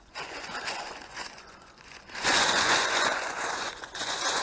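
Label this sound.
plastic bag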